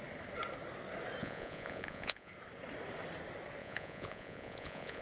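Steady wind and lake-water noise around an open bass boat, with one sharp click about two seconds in.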